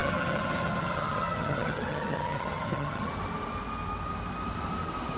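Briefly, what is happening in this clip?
Fire truck siren wailing as the ladder truck drives away, its pitch sliding slowly down.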